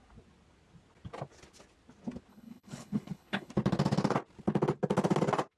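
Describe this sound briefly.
Woodworking sounds from building a wooden drawer: an irregular run of clicks, knocks and light scrapes of wood and hand tools.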